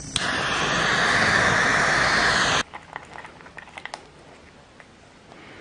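A loud, steady hiss of rushing air that starts abruptly and cuts off sharply after about two and a half seconds. It is followed by a few faint clicks and taps.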